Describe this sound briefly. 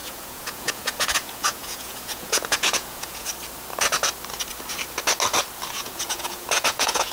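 Lie-Nielsen cutting gauge's blade scratching a scored line into the inside of a wooden cylinder as the cylinder is turned against it: faint, short scratches in small bursts, scoring the kerf that will become the groove for the pot's bottom.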